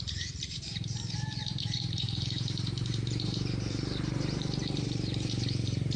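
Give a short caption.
Edible-nest swiftlet twittering: a dense, unbroken run of rapid high chirps from the swiftlet house's lure-call speakers and the birds circling it, over a steady low hum.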